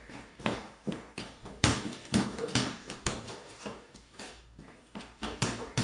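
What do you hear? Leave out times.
Basketball bouncing on a hard floor in a small room.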